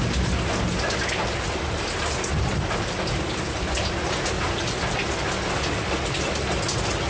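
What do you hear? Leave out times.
Steady rain falling, with many sharp drop impacts on a surface throughout.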